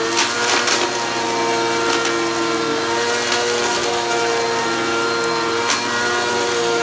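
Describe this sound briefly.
Upright bagless vacuum cleaner running over a shag rug: a steady motor whine that wavers slightly as it is pushed back and forth. Sharp clicks and rattles come now and then as bits of confetti and sequins are sucked up.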